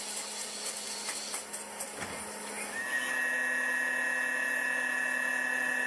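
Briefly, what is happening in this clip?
CNC machine tool cutting metal: a steady spindle hum under cutting noise.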